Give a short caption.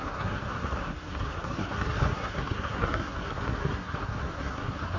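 Wind buffeting the microphone of a phone held out on a tall tower swing ride as it spins at height: a steady, rough rumble with a constant rushing noise above it.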